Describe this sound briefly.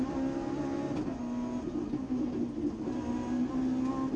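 BMW M3 rally car's engine heard from inside the cabin at full stage pace. It revs up repeatedly and drops in pitch at each gear change or lift for a corner.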